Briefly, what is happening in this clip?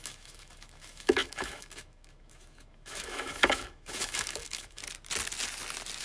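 Clear plastic packaging crinkling and rustling as it is handled and unwrapped.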